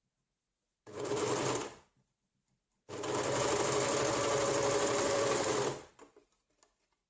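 Overlocker (serger) running in two bursts: a short one about a second in, then a steady run of about three seconds that stops abruptly. It is stitching a shoulder seam. A few faint ticks follow.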